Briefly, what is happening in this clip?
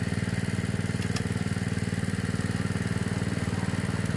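Small petrol engine of a 3-inch 'alkon' water pump running steadily with a fast, even beat, driving the water jet for manual well boring.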